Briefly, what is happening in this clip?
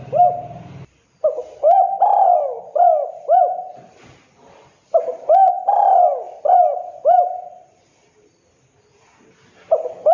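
Spotted dove (tekukur) cooing: four phrases of several rising-and-falling coos each.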